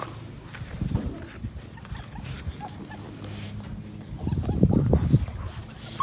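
Two North American Mastiff puppies wrestling in play, with low, rough growling that comes in bursts about half a second in and is loudest around four and a half seconds in.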